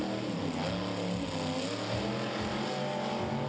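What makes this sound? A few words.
monster truck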